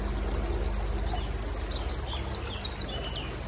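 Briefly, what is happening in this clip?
Water trickling and pouring steadily at a lake's edge.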